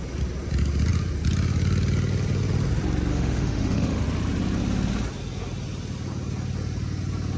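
Riding lawn mower engine running under way, heard from the driver's seat. It gets louder about half a second in, then eases off a little over halfway through.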